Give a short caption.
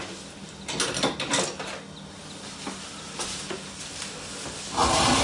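A drawer being opened and shut, with scattered knocks and clatters of tools being gathered.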